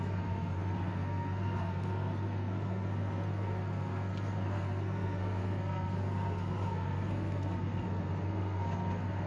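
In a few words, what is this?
tractor engine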